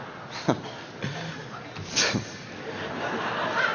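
Crowd laughter fading away, broken by two brief sharp sounds, about a second and two seconds in.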